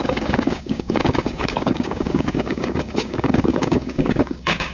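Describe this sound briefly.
Old-style Korean metal lunchbox (yangeun dosirak) shaken with its lid on, the rice, egg, sausage and kimchi rattling and thudding inside the tin to mix them together.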